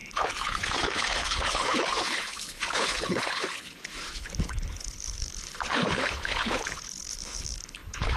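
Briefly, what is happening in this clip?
Water splashing and sloshing beside a canoe in four uneven bursts.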